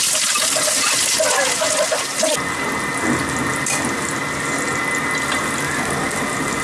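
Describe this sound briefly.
Kuzhi paniyaram batter sizzling and bubbling in hot oil in the cups of a paniyaram pan.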